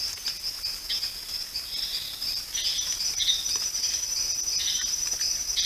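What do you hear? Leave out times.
A steady chorus of night insects such as crickets.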